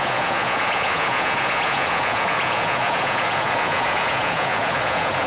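Banks of horn loudspeakers blaring at full volume, a steady, heavily distorted din that overloads the microphone.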